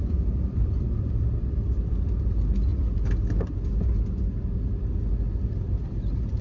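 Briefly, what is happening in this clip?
Airbus A320neo with Pratt & Whitney geared turbofans on its landing rollout, heard from inside the cabin: a deep, steady rumble of the wheels and engines on the runway with the ground spoilers raised.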